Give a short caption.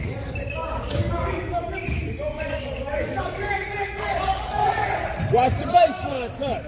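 A basketball dribbled repeatedly on a hardwood gym floor during play, with players' and spectators' voices calling out over it.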